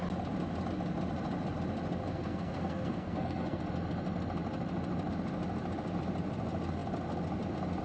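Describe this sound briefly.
Kubota DC-105X rice combine harvester's diesel engine running steadily as the machine works.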